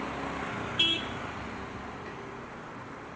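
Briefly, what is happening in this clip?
Street traffic noise of passing motor vehicles.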